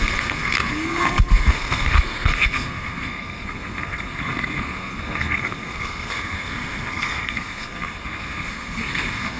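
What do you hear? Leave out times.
Water rushing along the hull of a Hobie sailboat under sail, with wind buffeting the microphone.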